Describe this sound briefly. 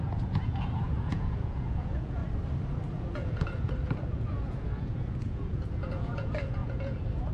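Wind rumbling on the microphone over outdoor ambience of distant voices and traffic.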